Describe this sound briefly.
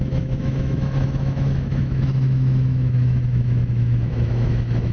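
Suzuki GSX-S1000's inline-four engine running at cruising speed with a deep note, under steady wind rush.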